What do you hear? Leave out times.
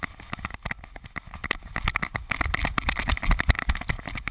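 Wind rushing and buffeting over the microphone of a GoPro camera strapped to a running Border Terrier, with rapid irregular knocks and rattles of the camera as the dog bounds along.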